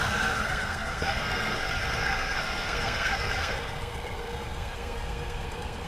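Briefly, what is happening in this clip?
Magellan TruPRP auto-spin centrifuge running steadily at about 1000 RPM during its whole-blood loading stage: a steady mechanical hum with several whining tones.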